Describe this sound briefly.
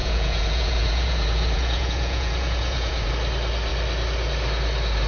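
Diesel engine of a 2007 Case IH Magnum 305 tractor idling steadily, with slow swells in loudness.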